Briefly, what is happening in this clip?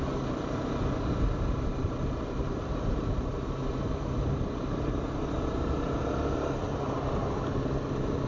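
Honda XR 250 Tornado's single-cylinder four-stroke engine running on the road with wind noise over the microphone.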